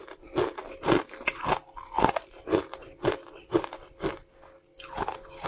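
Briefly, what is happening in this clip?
Close-miked crunching of frozen ice sticks being bitten and chewed.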